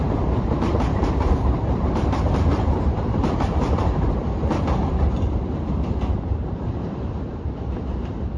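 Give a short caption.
New York City Subway 4 train going by on the Jerome Avenue Line, its wheels clattering over the rail joints.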